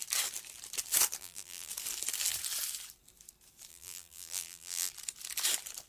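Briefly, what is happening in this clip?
Foil trading-card pack wrappers crinkling and tearing as packs are ripped open by hand, with cards being handled in between. The sound comes in irregular bursts separated by quieter spells.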